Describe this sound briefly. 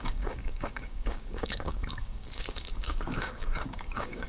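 Close-miked chewing and biting on braised chicken feet: a constant irregular run of wet clicks and small crunches as skin, tendon and cartilage are chewed.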